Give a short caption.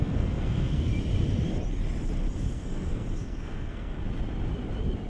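Rushing wind buffeting the microphone of a tandem paraglider in flight.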